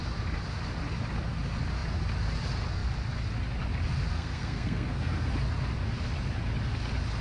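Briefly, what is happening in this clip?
Small outboard motor running steadily on an inflatable boat crossing choppy water, under heavy wind buffeting on the microphone and water splashing on the hull.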